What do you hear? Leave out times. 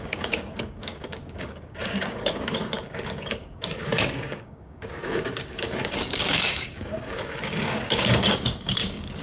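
Diecast toy cars handled and rolled on a wooden tabletop: small metal-and-plastic cars clicking and clattering against each other and the wood in an irregular run of taps, with a louder knock every so often.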